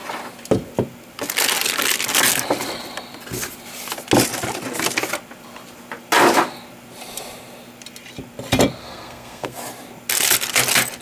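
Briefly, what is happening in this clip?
Cardboard box and plastic bag being handled and opened.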